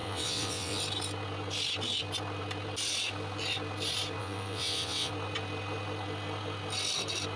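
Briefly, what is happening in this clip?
Wood lathe motor humming steadily while a hand chisel cuts the spinning coconut-wood blank in short, irregular scraping strokes.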